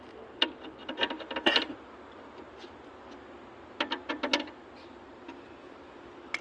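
Small metal parts and hand tools clinking and rattling as they are handled, in short clusters of clicks about half a second in, around three and a half seconds in and once more near the end.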